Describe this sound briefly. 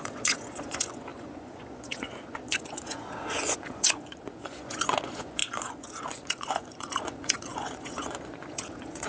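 A person biting and chewing boiled frog, with repeated short crunches and wet mouth clicks throughout.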